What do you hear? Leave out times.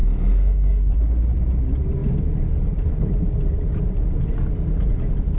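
Steady low rumble of a 4x4's engine running at low revs as the vehicle crawls up a rocky dirt trail.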